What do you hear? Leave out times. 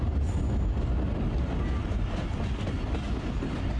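Passenger train running along the track, heard loud and close from an open coach window: a steady rumble of wheels on rails with clickety-clack wheel clatter.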